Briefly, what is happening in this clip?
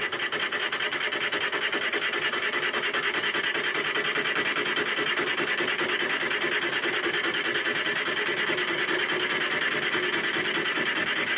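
Boring bar in a milling machine's boring head cutting the bore of a cast-iron bearing block, a steady scraping cut.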